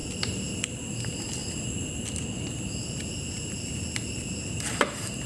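A few light clicks and taps as a flat ribbon cable is pushed and seated in its connector on a TV panel board, the sharpest two near the end, over a steady high-pitched chirring of crickets.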